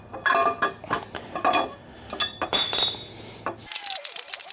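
Steel camshaft and its gear being drawn by hand out of a 12-valve Cummins engine block: scattered metallic clinks and clicks as the lobes and gear knock against the block, turning into a quicker run of light ticks near the end.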